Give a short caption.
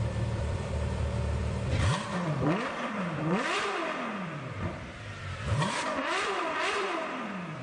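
Ferrari V12 engines free-revving at standstill. First a Ferrari 599 GTO's V12 is blipped and its pitch falls back slowly.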